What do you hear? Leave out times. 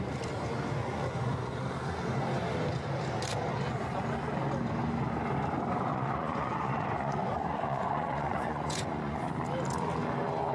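Eurocopter Tiger attack helicopter in flight, its twin turboshaft engines and rotor a steady drone, with people's voices under it and a few sharp clicks.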